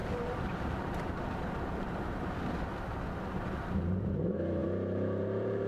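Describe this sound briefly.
Ford F-150's 5.0 V8 with an MBRP side-exit exhaust, heard from inside the cab with the windows open.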